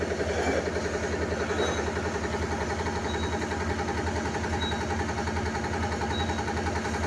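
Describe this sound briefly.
Hydraulic pump of a concrete compression testing machine running with a steady hum while it loads a concrete cube, the load climbing. A few sharp clicks sound over it.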